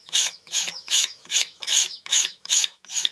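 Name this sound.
angle grinder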